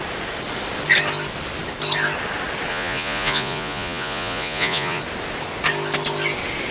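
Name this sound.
computer mouse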